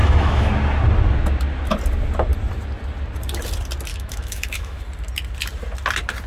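Small sharp plastic clicks and rattles of electrical connectors and a wiring harness being handled, coming thickly in the second half, over a steady low rumble.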